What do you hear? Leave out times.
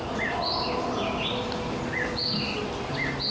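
Birds chirping in short, scattered calls over steady outdoor background noise.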